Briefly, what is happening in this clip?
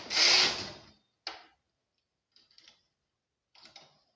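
Domestic knitting machine carriage pushed back and forth across the needle bed in quick sets of about four passes, three sets in all, each pass a loud rasping slide. Between the sets come light clicks of the transfer tool lifting the edge stitches onto the next needles to decrease one needle on each side.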